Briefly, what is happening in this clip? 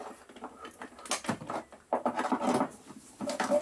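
IRWIN Quick-Grip bar clamps being fitted and tightened down on a drill stand: scattered clicks and knocks of plastic and metal.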